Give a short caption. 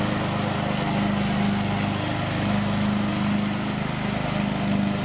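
Riding lawn mower engine running steadily at a constant pitch.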